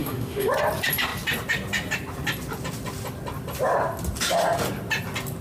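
Standard poodle whining in three short, rising whimpers, the last the loudest, as it jumps at the wall after a squirrel. A run of sharp clicks goes on throughout: the squirrel chattering.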